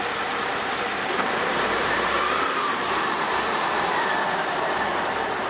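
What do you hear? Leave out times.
A big diesel truck engine idling steadily close by.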